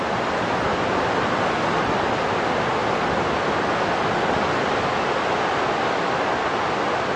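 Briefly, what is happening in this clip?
Reservoir water and mud bursting out through a hole blasted in the base of a concrete dam.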